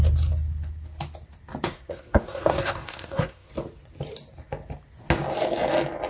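Paper banknotes and clear plastic zip pouches in a ring binder being handled: rustling bills, crinkling plastic and small clicks as the binder page is turned, with a longer stretch of rustling near the end.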